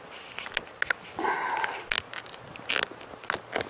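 Handling noise around a freshly caught Spanish mackerel on a carpeted boat deck: sharp clicks and knocks with soft scuffs between them, the two loudest clicks about a second and two seconds in.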